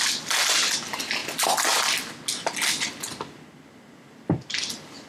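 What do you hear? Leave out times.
Foil wrapper being torn and crinkled off a trading-card pack in a run of crackling rustles.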